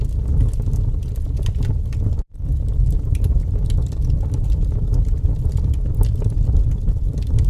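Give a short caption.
Fire burning, a steady low rumble with constant crackling of small sharp snaps.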